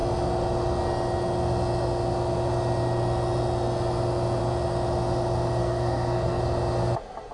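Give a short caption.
Delta DJ-20 jointer running steadily while a board's edge is fed across its cutterhead in repeated passes to clean up a rough edge.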